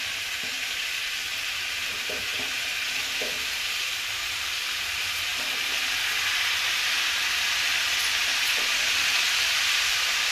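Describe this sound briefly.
Spiced potatoes frying in oil in a kadhai, giving a steady sizzle while handfuls of shredded cabbage are dropped on top, with a few soft rustles and knocks.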